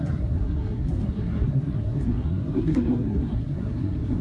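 Steady low rumble of a GWR Hitachi Intercity Express Train running on the rails, heard inside the passenger coach, with a short louder bump about three seconds in.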